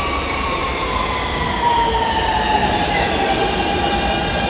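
R160 subway train with Siemens AC propulsion braking as it arrives, its traction motors giving a whine that falls steadily in pitch, over a low rumble of wheels on rail.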